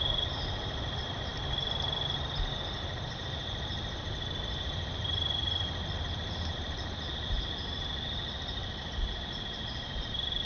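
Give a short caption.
Continuous outdoor chorus of calling insects such as crickets: a high steady trill that swells and fades in patches, with fainter pulsing trills around it, over a low rumble.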